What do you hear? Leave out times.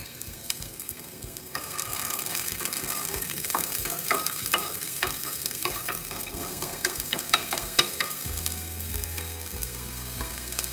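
Sliced red onion sizzling and frying in hot oil in a nonstick pan, with the small clicks and taps of a wooden spoon stirring.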